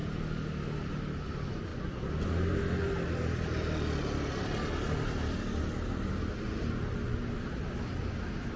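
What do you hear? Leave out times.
A motor vehicle's engine running close by.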